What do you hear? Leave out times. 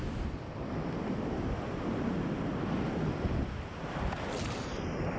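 Rushing whitewater of a big rapid on a flooding river, heard from a packraft with wind noise on the microphone.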